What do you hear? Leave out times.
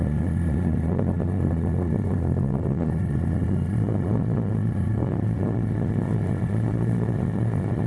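Motorcycle engine running steadily under way, with the rush of riding air, heard from a mic on the bike.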